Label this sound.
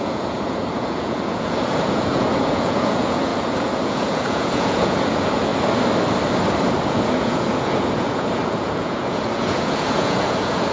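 ocean waves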